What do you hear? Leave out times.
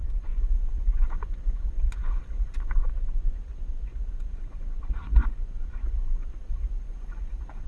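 Water slapping and splashing against the hull of a jet ski riding offshore swells, over a steady low rumble, with a few knocks.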